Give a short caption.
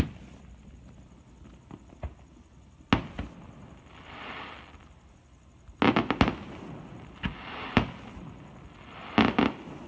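Aerial firework shells bursting: about ten sharp bangs at irregular intervals, some in quick clusters, with a crackling hiss after several bursts.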